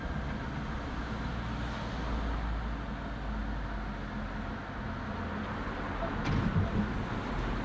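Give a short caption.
Steady hum and faint high whines of an Alstom Citadis 302 tram standing at a stop.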